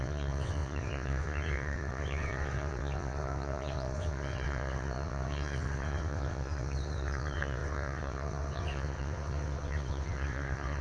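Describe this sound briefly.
Rural dawn ambience: birds chirping here and there over a steady low rumble.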